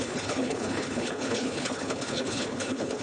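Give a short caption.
Electric sugarcane juice machine running while a cane stalk is pushed into its cleaning port, the rotating cleaner scraping the cane's outer skin. A steady motor hum with a fast, dense rattle of fine ticks.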